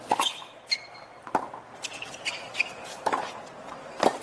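Tennis rally: a ball struck back and forth by rackets, about four hits roughly a second apart, with sneakers squeaking on the hard court between shots.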